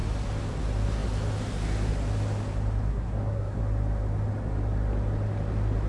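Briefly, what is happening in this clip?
Boat's engine running steadily, a low drone with a faint regular pulse, heard from inside the cabin.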